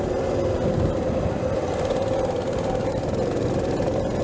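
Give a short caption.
Mini bike engine running at a steady speed while the bike rides along a rough dirt trail, its pitch holding nearly constant throughout.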